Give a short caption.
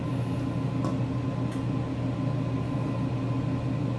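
A steady low hum runs throughout.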